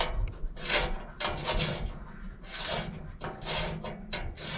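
A bolt being turned in by hand on the Komatsu D31 bulldozer's sheet-metal side panel, making short, irregular scraping rubs about once a second.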